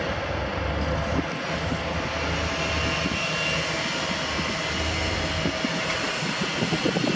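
Newag Dragon 2 six-axle electric locomotive running light and approaching slowly: a steady running noise with a low hum and a faint high whine.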